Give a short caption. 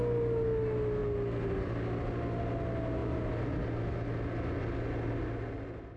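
Japanese police patrol car siren sounding close behind a motorcycle, over engine and wind noise.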